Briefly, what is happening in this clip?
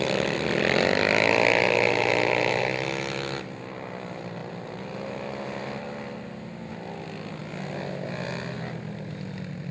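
Racing ATV engines revving hard, pitch rising and falling as the riders get on and off the throttle through the turns of a dirt oval.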